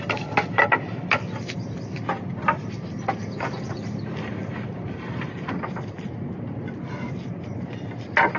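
Scattered sharp knocks and clicks at irregular intervals over a steady low hum, with the loudest knocks near the end.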